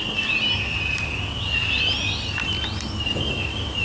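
Distant fireworks: a continuous high whistling that rises in pitch again and again, about once a second, with a few sharp cracks.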